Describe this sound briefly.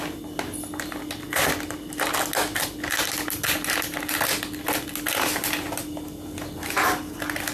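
Magnum Classic carton being opened and a foil-wrapped ice cream bar pulled out: quick, irregular crinkling and rustling of the wrapper and cardboard.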